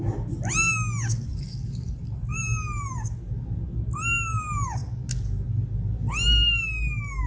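Kitten mewing: four high-pitched mews, each rising then falling in pitch, with the last one the longest.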